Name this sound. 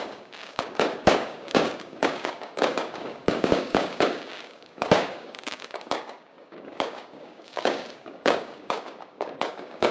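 fireworks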